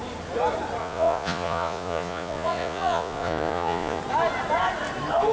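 Footballers' voices calling and shouting to each other on the pitch, heard from a distance in short, scattered calls.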